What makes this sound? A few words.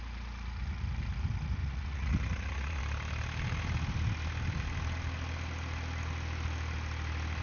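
tractor engine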